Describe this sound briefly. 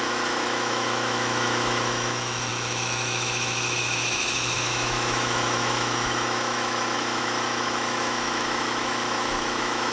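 Irregular clicks and knocks of tools and parts being handled.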